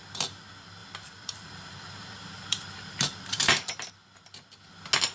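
Water boiling hard in a saucepan on a gas stove, under a series of sharp metallic clinks from kitchen utensils, bunched together in the middle and near the end.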